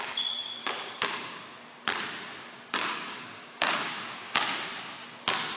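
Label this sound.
basketball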